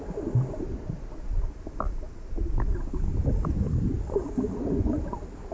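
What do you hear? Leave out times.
Muffled underwater sound heard by a submerged GoPro camera: irregular low rumbling and gurgling of water moving around it, with scattered faint clicks.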